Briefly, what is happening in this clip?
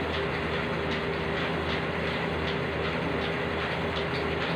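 Home elliptical cross-trainer in use: a steady whirring hum with light clicks that repeat with each stride.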